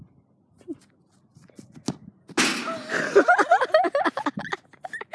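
A single sharp thwack of a soccer ball being kicked about two seconds in, followed by loud wordless yelling and exclaiming voices.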